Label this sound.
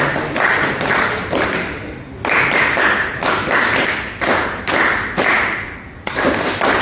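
clapping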